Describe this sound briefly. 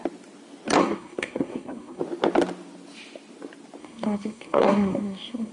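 Plastic Play-Doh toy parts and modelling tools handled on a tabletop: irregular light knocks and clicks.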